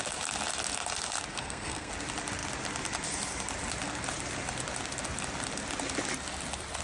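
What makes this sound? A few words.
rain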